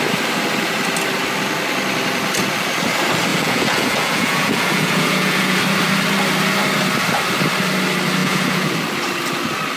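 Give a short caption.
New Holland LW110 articulated wheel loader's diesel engine running as the machine drives and steers.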